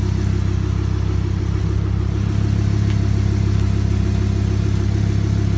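Lamborghini Gallardo V10 idling steadily, heard close behind at the exhaust tips.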